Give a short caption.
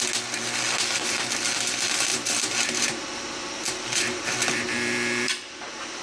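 Small 110-volt stick welder's arc crackling and spitting against an exhaust pipe over the welder's steady buzz.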